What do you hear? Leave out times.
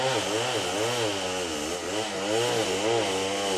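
A chainsaw running, its pitch rising and falling over and over as it is worked.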